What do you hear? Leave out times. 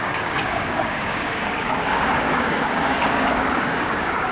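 A car passing along a street.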